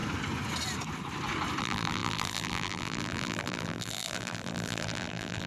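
Tractor engine running steadily with a rapid low chugging while it hauls on a tow chain.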